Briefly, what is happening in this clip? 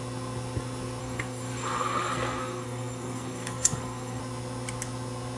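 A few faint clicks and a short soft scrape of a metal pick working the switch contacts on a Sony WM-10 Walkman's circuit board, over a steady low hum.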